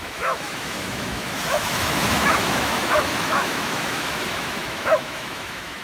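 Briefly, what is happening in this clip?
Small waves washing up over wet sand.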